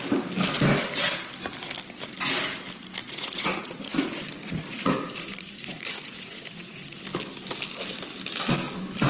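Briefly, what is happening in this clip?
A cardboard cookie box being opened by hand and a plastic-wrapped tray of cookies pulled out of it, with irregular crinkling and rustling of the plastic wrapper and small knocks of the cardboard.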